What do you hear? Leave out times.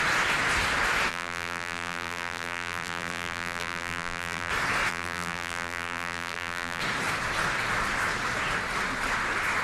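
Audience applauding steadily through the dancers' bows, slowly dying down.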